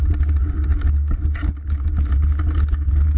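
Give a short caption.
Mountain bike descending a dirt singletrack at speed, heard through an action camera: a heavy, steady wind rumble on the microphone over the noise of tyres on dirt, with frequent small rattles and knocks from the bike over rough ground.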